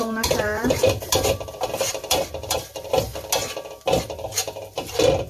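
A metal spatula scraping and knocking against a metal wok in repeated stirring strokes, about two to three a second, as shredded enoki mushrooms are dry-roasted without water.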